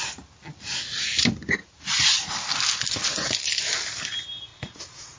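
Handling noise inside a pickup's rear cab: scattered clicks, a sharp one about a second in, then a couple of seconds of rustling.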